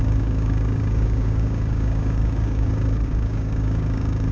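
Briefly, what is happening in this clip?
Kawasaki KLR650's single-cylinder four-stroke engine running steadily at cruising speed, picked up close by a camera mounted on the motorcycle, a strong low drone throughout.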